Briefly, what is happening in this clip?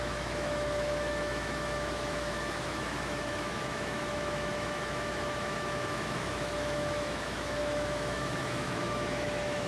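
Car wash tunnel dryer blowers running: a steady rush of air with a steady motor whine over it.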